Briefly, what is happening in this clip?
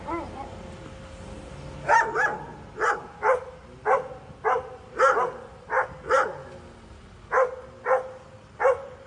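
Large white shaggy dog barking repeatedly at something by a parked car, in single sharp barks.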